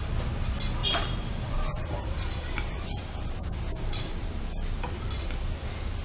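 Ghee on a hot tawa crackling faintly as bread cubes are set down on it for shallow-frying: scattered light crackles and ticks over a low steady hum.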